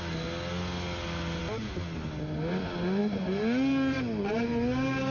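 Ski-Doo snowmobile engine running under throttle through deep snow, its pitch rising and falling as the rider works the throttle, climbing highest about three and a half seconds in and dropping off just before the end.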